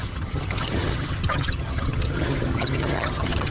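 Light sloshing and small splashes of water as a hooked wels catfish stirs at the surface in the shallows, with a few short sharp splashes and a steady low rumble of wind on the microphone.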